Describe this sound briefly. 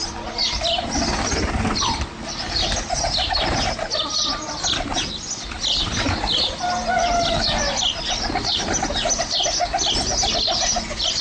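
Domestic pigeons cooing and flapping their wings, over fast, continuous high-pitched bird chirping.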